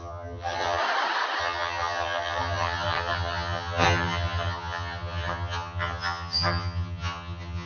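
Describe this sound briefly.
Table tennis rally: the ball clicking sharply off the rackets and the table again and again.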